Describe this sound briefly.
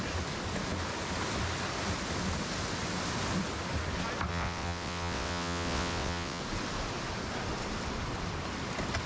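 Whitewater of a river rapid rushing steadily around an inflatable raft, with wind rumbling on the microphone.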